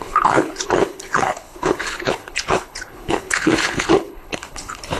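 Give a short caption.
Chunks of ice being bitten and chewed: a rapid, irregular run of sharp crunches and cracks.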